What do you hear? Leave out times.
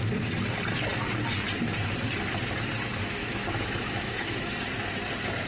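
Kitchen tap running a steady stream of water into a stainless steel sink full of cherry plums, splashing as the sink fills.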